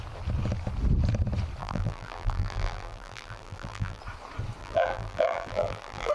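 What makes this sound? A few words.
dog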